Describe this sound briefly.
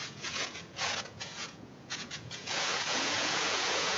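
Steady background hiss of the recording, with no speech.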